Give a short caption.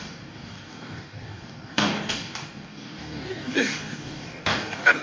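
Plastic water bottle being flipped and thudding down on a wooden counter.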